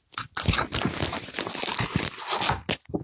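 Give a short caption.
Clear plastic packaging crinkling and paper rustling as a photo book and its inserts are handled, in irregular bursts with brief pauses.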